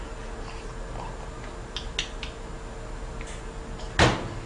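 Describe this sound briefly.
Small splashes and drips of water as a baby moves in a plastic bucket of water, over a faint steady hum.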